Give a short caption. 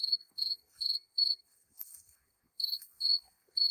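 Fall field cricket (Gryllus pennsylvanicus) chirping.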